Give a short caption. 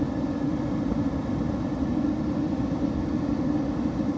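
Portable propane forced-air heater running.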